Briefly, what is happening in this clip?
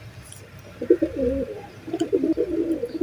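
Domestic pigeons cooing.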